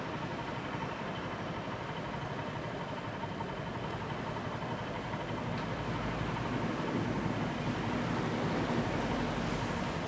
De moto pela cidade entre transito e obras | By motorcycle through the city between traffic and works
Sons do Caminho. De moto-taxi pela cidade. Motor, calor, sol. Trânsito, carros, motos, caminhão. Cidade, asfalto, freio.
Gravado em Belém, Pará, Amazônia, Brasil. Gravação parte do projeto Banco Sonoro Amazônico. Em mono com Zoom H6.
// projeto Banco Sonoro Amazônico
Ao utilizar o arquivo, fazer referência ao Banco Sonoro Amazônico.
Autor: José Viana
Ano: 2022
Way Sounds. By motorcycle taxi around the city. Engine, heat, sun. Traffic, cars, motorcycles, truck. City, asphalt, curb.
Recorded in Belém, Pará, Amazon, Brazil. Recording part of the Banco Sonoro Amazônico project. In stereo with Zoom H6.
// Amazon Sound Bank project
When using the file, make reference to Banco Sonoro Amazônico.
Year: 2022
carros, cidade, city, deslocamento, engine, landscape, maquina, moto, motor, motorcycle, paisagem, speed, transformacao, transformation, transit, transito, velocidade